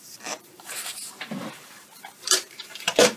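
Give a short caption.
Hands moving paper card and craft tools on a tabletop: light rustling and scraping with three sharp knocks.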